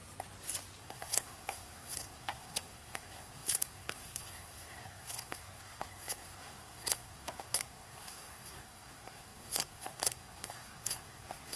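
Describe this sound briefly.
Bark River Bravo 1.5 knife, with an A2 steel blade, whittling a wooden bow-drill spindle.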